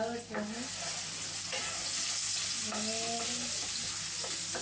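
Food sizzling in a frying pan on a gas hob as it is stirred, with the utensil clicking against the pan a few times. Two short voice-like sounds come near the start and about three seconds in.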